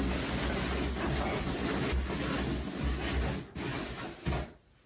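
Large plastic anti-static bag rustling and crinkling as it is stuffed into a cardboard box, rubbing against the styrofoam packing insert, with low bumps of handling. The noise stops shortly before the end.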